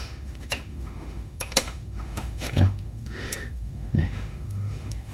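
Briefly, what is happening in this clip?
Scattered metallic clinks and clicks of steel bolts and a small sheet-metal cover being handled and knocked together by hand.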